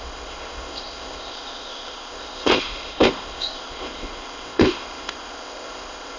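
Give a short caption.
Small hatchet chopping a thin dead pole: about a dozen sharp blows of the blade into wood, in irregular bursts with pauses between, the last two the loudest.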